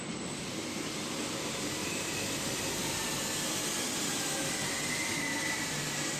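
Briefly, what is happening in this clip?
Civia electric commuter train pulling into an underground station platform.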